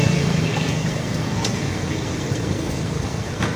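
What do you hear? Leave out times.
Steady low hum of a motor running in the background, with a few faint clicks.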